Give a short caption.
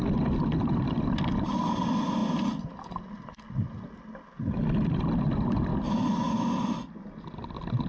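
Scuba diver breathing through a regulator underwater.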